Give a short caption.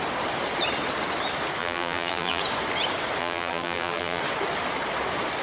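Steady rushing of a waterfall.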